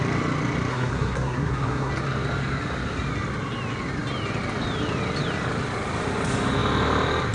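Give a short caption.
Honda Sonic 150R's single-cylinder four-stroke engine running steadily at low speed in slow, queueing traffic.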